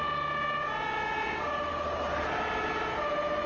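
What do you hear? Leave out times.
German fire-brigade two-tone sirens (Martinshorn) alternating between two pitches, with traffic engine noise beneath.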